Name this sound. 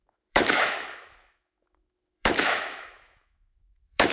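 rifle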